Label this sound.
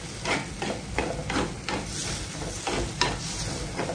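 stirring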